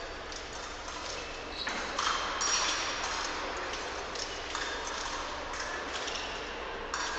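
An épée fencing bout: irregular light taps of the fencers' quick footwork on the piste, mixed with sharp metallic clinks of the blades touching, a few of them ringing briefly.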